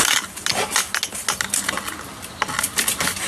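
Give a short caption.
Quick, irregular clicking and scratching of a German wirehaired pointer puppy's claws on concrete as it trots and scrambles about.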